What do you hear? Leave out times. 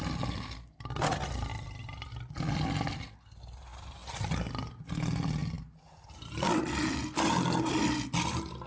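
Lion roaring.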